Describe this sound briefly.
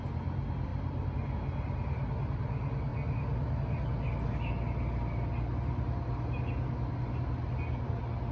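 Otokar Kent C18 articulated city bus under way, heard from inside the passenger cabin: a steady low engine and drivetrain drone with road noise.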